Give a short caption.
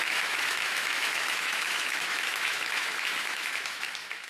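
Audience applauding.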